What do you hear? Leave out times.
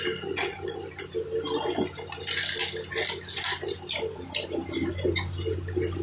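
Small plastic snack packets crinkling and tearing as they are opened and handled, in quick irregular crackles, over a low steady hum.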